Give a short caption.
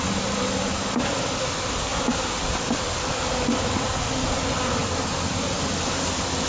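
Honey bees buzzing steadily around an opened top-bar hive.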